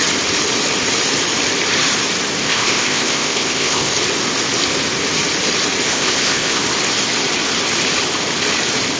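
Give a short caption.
Water rushing steadily over the edge of a stone sill at a water gate, a constant unbroken flow.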